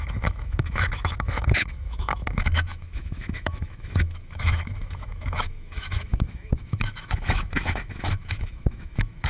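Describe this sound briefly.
Roller coaster car rolling on its steel track, with a low rumble and irregular clacks and knocks from the wheels and car.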